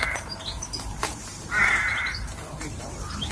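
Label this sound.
bird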